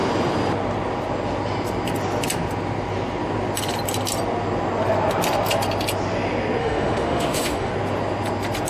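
Pliers snipping and breaking off the thin lattice supports of a 3D-printed metal part: a scattering of short, sharp clicks and snaps over a steady background hum.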